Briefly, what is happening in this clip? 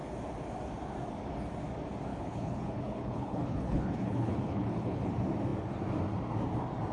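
Interior running noise of a C651 metro train in motion.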